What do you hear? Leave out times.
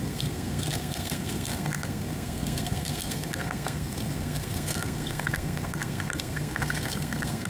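Winter white dwarf hamster nibbling spray millet.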